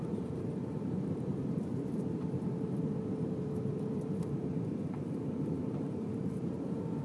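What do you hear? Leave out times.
Steady cabin noise inside an Airbus A320 in flight on approach: a constant roar of jet engines and airflow, with a faint steady hum over it.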